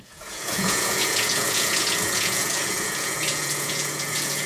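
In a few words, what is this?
shower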